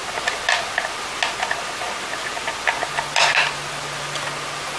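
Small, sharp clicks and taps of a screw being handled and set into the hard plastic back cover of a wave-maker controller housing, with a pair of louder clacks about three seconds in.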